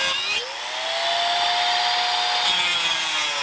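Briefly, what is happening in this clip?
Small handheld electric power saw cutting through a birch pole: a steady motor whine that dips in pitch each time the blade bites into the wood.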